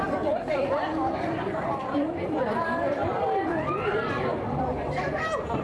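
Crowd chatter: many voices talking at once and overlapping, steady throughout.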